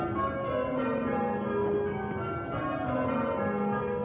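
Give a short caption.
A Gillett and Johnson ring of eight church bells rung full circle in rounds: the bells strike one after another from the highest to the lowest, a falling scale that repeats over and over at an even pace.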